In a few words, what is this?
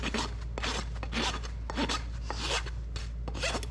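hoof rasp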